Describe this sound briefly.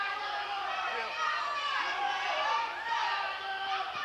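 Wrestling crowd shouting and jeering over one another, many voices overlapping.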